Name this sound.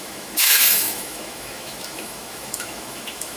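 tea sipping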